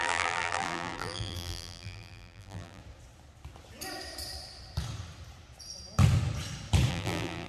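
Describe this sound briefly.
A futsal ball being kicked and bouncing on a hard gym floor, making sharp thuds that echo around the hall.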